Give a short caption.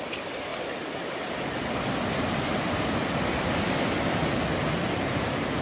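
Sea surf breaking and washing over a rocky shoreline.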